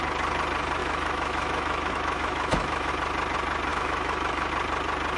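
Steady engine-like running sound with a fast low chugging pulse and a steady hum, as the toy tractor drives. It starts suddenly and cuts off near the end.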